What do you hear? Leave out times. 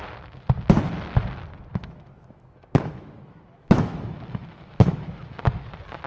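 Aerial fireworks shells bursting in quick succession.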